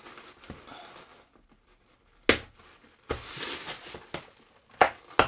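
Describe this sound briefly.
Packing tape being cut and ripped off a cardboard box, with cardboard flaps rustling and tissue paper crinkling.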